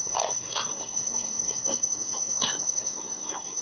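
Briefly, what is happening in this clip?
Close-up eating sounds: fingers mixing rice and curry on a plate, and chewing, with scattered soft clicks and smacks. Under them runs a steady high-pitched, finely pulsing trill like a cricket's.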